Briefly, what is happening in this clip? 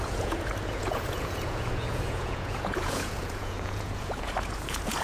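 Stream water running steadily at the bank.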